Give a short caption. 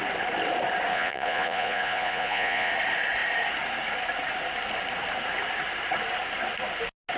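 Underwater sound through a camera housing: a steady muffled hiss with scuba regulator breathing.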